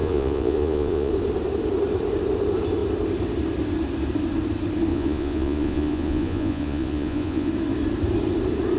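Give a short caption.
A steady low drone with a rumble under it, and above it a high, evenly repeating chirp like a cricket's.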